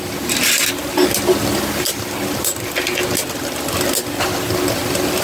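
Two Beyblade Burst tops, Bushin Ashura among them, spinning in a plastic stadium: a steady whirring hum with scattered sharp clicks and ticks.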